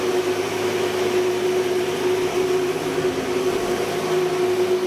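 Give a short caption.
Ship's engine-room machinery running: a loud, steady drone with a constant hum.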